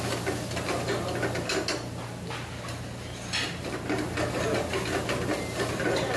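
A steel ladle stirring and scraping chopped capsicum and onion around a frying pan, with light sizzling and two sharper knocks of the ladle against the pan, about one and a half and three and a half seconds in. A steady low hum runs underneath.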